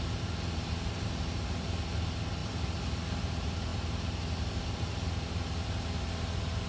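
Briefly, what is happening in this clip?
Single-engine Cessna's piston engine and propeller heard from inside the cockpit in level flight, running steadily at an even pitch over a constant rush of noise.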